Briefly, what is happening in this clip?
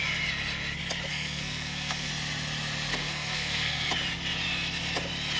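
Rail weld grinder running steadily, its grinding wheel grinding a fresh thermite weld flush with the steel rail head. A steady low hum sits under a high, wavering grinding screech.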